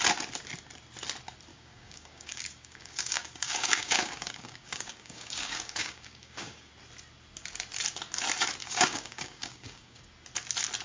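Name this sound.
card pack wrapper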